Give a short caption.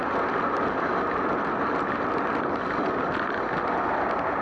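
Steady rushing noise of a bicycle riding on a wet road in the rain, heard from a camera on the bike: tyre hiss on the wet pavement, wind on the microphone and car traffic alongside, with a few sharp ticks.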